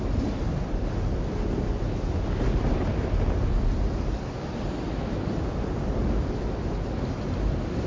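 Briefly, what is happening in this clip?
Heavy rain pouring steadily during a thunderstorm, with low thunder rumbling underneath that swells louder several times.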